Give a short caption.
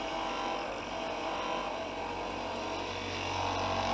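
Wood lathe motor running with a steady hum while a gouge cuts the spinning wooden spindle. A shaving, ripping cutting noise swells with each of several passes as the cone-shaped end of a lemon reamer is shaped.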